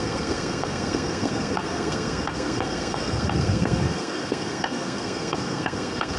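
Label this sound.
food chopping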